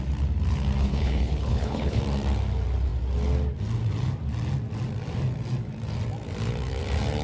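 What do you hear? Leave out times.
Engines of several compact demolition derby cars idling and revving, their pitch swinging up and down again and again over a steady low rumble, with occasional sharp knocks.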